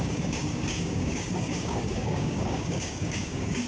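Eastern Railway suburban EMU local train rolling slowly along a station platform: a steady rumble with clicks repeating every third to half second as the wheels run over the rail joints.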